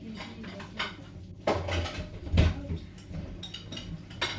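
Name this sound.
dishes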